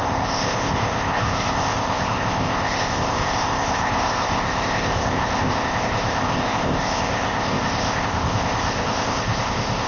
interior train subway underground metro exits tunnel and arrives at overground station
above-ground, arrival, arrive, arrives, field-recording, interior, light-rail, metro, overground, station, subway, train, travel, travelling, tunnel